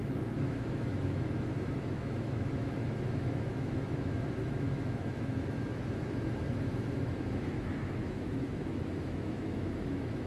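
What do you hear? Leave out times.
Inside a Taipei Metro C371 car (IGBT-VVVF traction) running through a tunnel: a steady, loud rumble of wheels on rail and traction equipment.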